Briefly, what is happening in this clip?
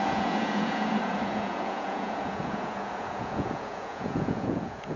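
Two diesel locomotives, BB 75095 and BB 60175, passing on the line.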